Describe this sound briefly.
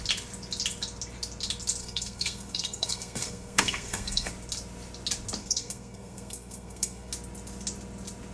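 Butter and olive oil sizzling in a skillet on an electric glass-top stove.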